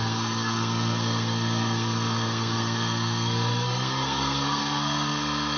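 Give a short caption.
Portable fire pump's engine running at high, steady revs while pumping water through the hoses in a firefighting-sport attack run.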